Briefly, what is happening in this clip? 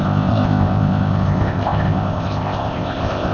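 Diesel engine of a Rastrojero pickup running steadily as it tows a grain hopper trailer.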